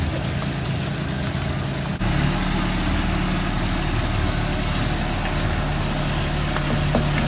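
A steady low mechanical hum, like an engine idling, that changes abruptly in tone about two seconds in, with a few faint clicks over it.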